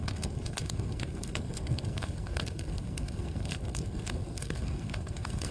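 Wood campfire crackling, with sharp pops scattered irregularly over a low steady rumble; the loudest pops come about half a second in and twice near the end.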